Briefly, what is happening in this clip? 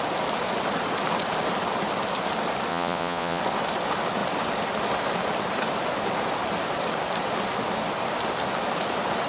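Heavy rain falling steadily on a parking lot: an even, unbroken hiss.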